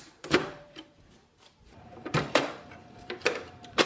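Irregular plastic clicks and knocks as a toner cartridge is slid into a Pantum M6507NW laser printer and seated, about eight in all, the sharpest about half a second in.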